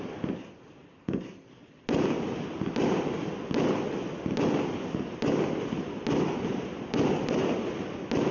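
A 1.25-inch calibre multi-shot fireworks cake firing a steady run of shells. Each one bursts with a sharp bang and a fading tail, about one every second, with a short lull about one and a half seconds in.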